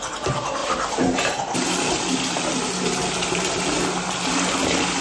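A few light knocks, then a steady rushing hiss with a faint low hum that sets in a little under one and a half seconds in and holds.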